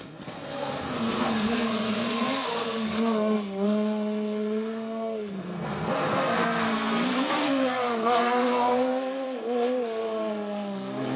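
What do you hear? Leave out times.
Rally cars at full effort on a tarmac stage, one after another: engines revving hard, the pitch climbing and falling repeatedly through gear changes and lifts for the bend.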